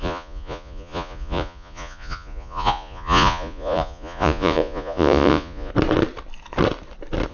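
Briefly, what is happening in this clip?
Hard clear ice being bitten and chewed: a close run of sharp cracks and crunches, coming in clusters as each piece is bitten off and crushed between the teeth.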